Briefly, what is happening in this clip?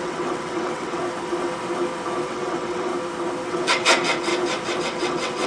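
Serdi valve-seat machine starting up and spinning a 90-degree carbide cutter that machines the cast-iron Pontiac 455 cylinder head for a hardened valve seat insert. The motor runs steadily with a hum.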